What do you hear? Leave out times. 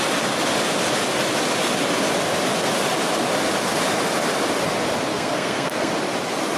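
Ocean surf: waves breaking on a sandy beach, a steady even rush of noise.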